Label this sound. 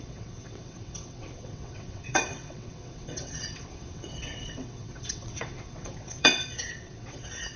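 fork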